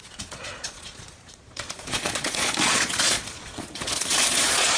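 Gift wrapping paper tearing and crinkling as a child unwraps a present: quiet at first, then a run of rustles and short rips from about two seconds in, loudest a little after three seconds.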